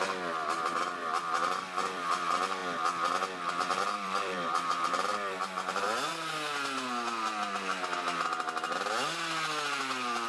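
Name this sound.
motorcycle engine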